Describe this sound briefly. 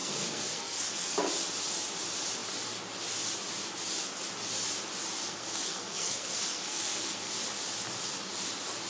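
Chalkboard duster rubbing back and forth across a blackboard, wiping off chalk writing, as a steady scrubbing hiss.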